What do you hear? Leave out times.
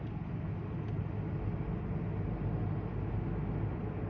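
Steady engine and tyre rumble heard inside a car's cabin at highway speed.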